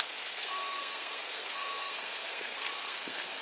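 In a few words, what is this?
crossing signal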